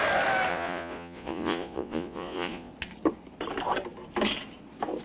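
Crowd applause fades out about a second in, followed by a string of irregular light knocks, clicks and rustles as small objects are handled.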